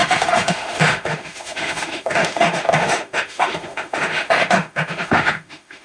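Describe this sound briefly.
A cat's claws scratching and rustling the cardboard as it moves about inside a cardboard box, in irregular strokes.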